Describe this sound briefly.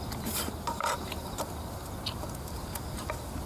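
Wooden chopsticks clicking and scraping against an open metal can of rice, with chewing between the sharp clicks. A faint insect trill runs in the background.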